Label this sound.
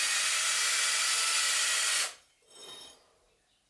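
electric drill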